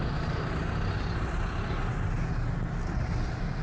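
Road traffic noise, with a passing car's hiss sweeping down in pitch between about one and three seconds in, over a steady low rumble.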